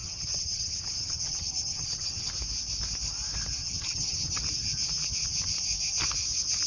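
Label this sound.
cicada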